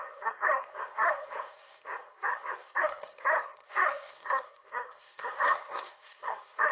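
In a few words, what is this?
dog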